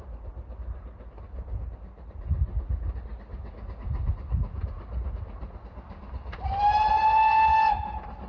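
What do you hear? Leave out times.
GWR Manor class 4-6-0 steam locomotive 7820 approaching with a train.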